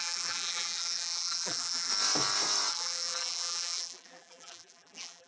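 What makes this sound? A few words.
door buzzer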